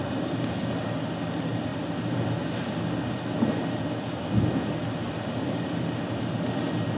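Steady low background hum, with two soft knocks about three and a half and four and a half seconds in.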